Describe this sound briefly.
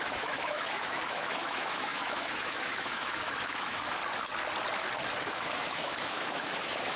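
Chicken deep-frying in hot oil.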